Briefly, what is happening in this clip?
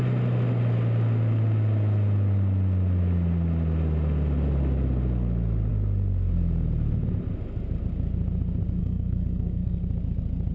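Renault Clio 172's 2.0-litre four-cylinder heard through a decat and unsilenced KTEC exhaust, close to the tailpipe, as the car drives.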